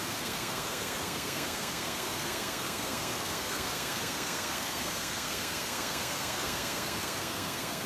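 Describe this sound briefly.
Waterfall pouring over a rock ledge into a shallow river.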